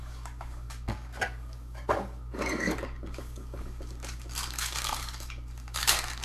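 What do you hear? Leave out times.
Packs of 2017 Panini Contenders Football cards being opened.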